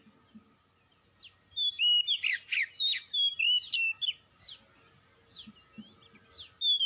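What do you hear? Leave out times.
Oriental magpie-robin (kacer) singing.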